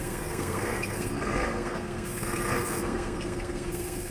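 Steady machine hum with a constant low drone, with faint rustling of handled parts about midway.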